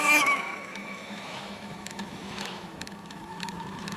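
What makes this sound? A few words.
motor vehicle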